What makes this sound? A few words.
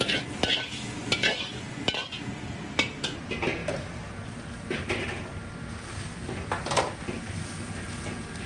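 kitchen utensils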